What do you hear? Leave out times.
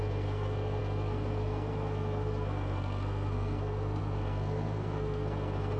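1956 Case 300 tractor engine running steadily, pulling a moldboard plow.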